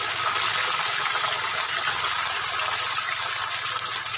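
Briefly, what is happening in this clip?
Hot oil in a wok sizzling hard as a load of crickets is tipped in to deep-fry, the sizzle slowly easing.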